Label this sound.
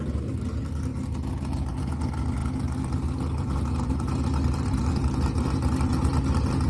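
car engine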